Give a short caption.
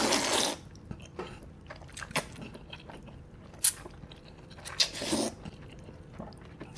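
Close-up eating sounds of jjajangmyeon black bean noodles: repeated wet slurps as strands are sucked in from chopsticks, with chewing between them.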